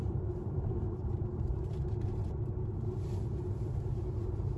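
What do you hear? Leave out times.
Car cabin road and engine noise while driving on a highway.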